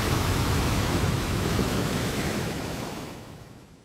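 Ocean surf washing onto the beach: a steady rush of breaking waves that fades out over the last second or so.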